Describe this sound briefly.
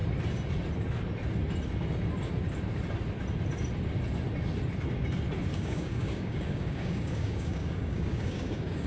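Freight train cars (tank cars, covered hoppers and a boxcar) rolling steadily past: a continuous low rumble of steel wheels on the rails.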